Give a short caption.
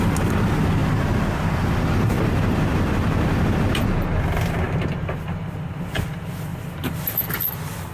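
Tow truck's engine idling steadily, heard from inside the cab, with a few light clicks.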